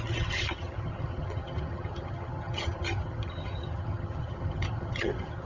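Fillet knife cutting along a white bass's backbone on a plastic cutting board, with a few sharp clicks and taps, the loudest about five seconds in, over a steady low hum.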